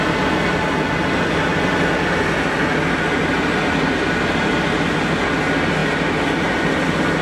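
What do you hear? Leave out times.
Potato fries deep-frying in a large vat of hot oil: a steady, even sizzle.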